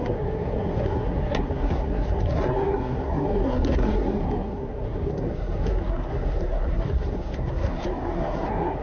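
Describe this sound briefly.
A car on the move.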